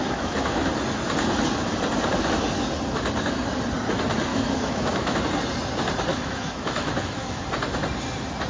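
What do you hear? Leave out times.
Double-stack container cars of a CN intermodal freight train rolling past, a steady rumble with the clickety-clack of steel wheels on the rails.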